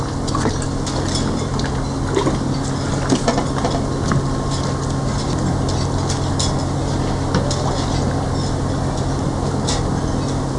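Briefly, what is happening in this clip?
A steady low motor hum that holds one pitch throughout, like an engine idling, with light knocks and clicks scattered over it.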